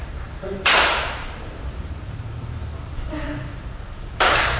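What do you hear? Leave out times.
Three sharp, loud cracks.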